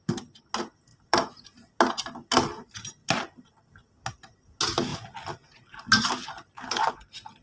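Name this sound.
spatula and wok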